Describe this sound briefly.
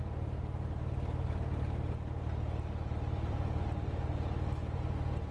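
Small fishing boat's engine running steadily under way: a loud, low, continuous drone.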